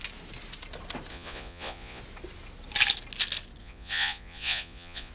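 Tablets rattled out of a pill bottle, about four short shakes starting a little over two and a half seconds in.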